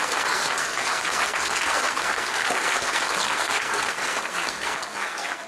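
Audience applauding: a dense round of many people clapping that fades out near the end.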